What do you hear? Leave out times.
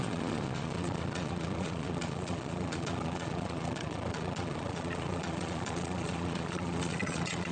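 Small farm tractor engine running at raised revs.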